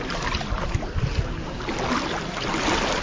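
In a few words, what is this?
river water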